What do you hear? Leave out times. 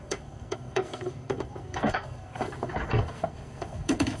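Irregular hard plastic clicks, taps and knocks as a clear plastic food container is handled and set against a George Foreman grill to prop its hot lid open.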